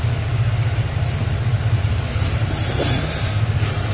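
A steady low mechanical hum that drones on evenly without change.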